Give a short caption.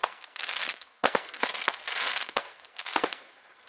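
Fireworks crackling and popping in dense bursts.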